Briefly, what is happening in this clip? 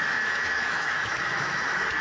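Model train running steadily: a constant high whine from its electric motor over a rattling hiss of wheels on track, picked up close by the camera riding on the train.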